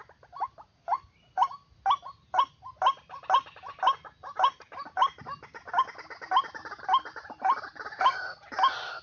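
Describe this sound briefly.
White-breasted waterhen call.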